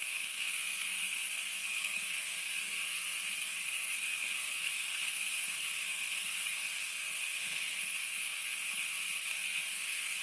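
Kitchen tap running full blast into a plastic tub, water gushing and washing over a pocket sluice's riffles in a steady hiss. The owner finds this flow too weak for the sluice.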